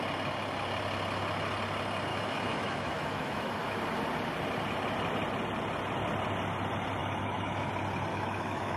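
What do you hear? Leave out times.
Fire engine's diesel running as it rolls past, a loud, steady, unbroken engine noise.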